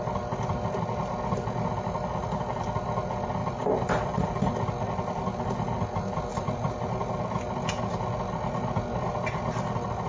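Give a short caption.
KitchenAid Artisan stand mixer running steadily, its flat beater turning through creamed butter, sugar and egg in a steel bowl.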